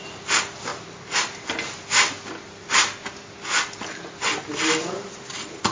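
A folded cloth pressing and rubbing a roti on a hot iron tawa, a run of soft scuffing strokes about one a second. The roti is being pressed down so it cooks through on a low flame.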